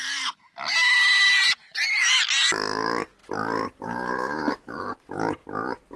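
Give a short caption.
Pigs squealing in short, high cries.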